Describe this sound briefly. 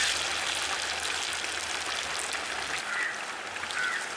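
Beer-marinated chicken leg pieces deep-frying in a wok of boiling oil.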